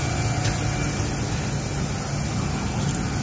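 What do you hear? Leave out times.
Steady low electrical hum and hiss of an energized machine control cabinet, its servo drive powered and idle in ready state, with two faint ticks.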